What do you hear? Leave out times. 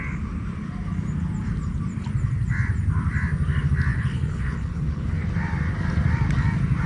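Frogs calling in short, irregularly repeated croaks over a steady low rumble.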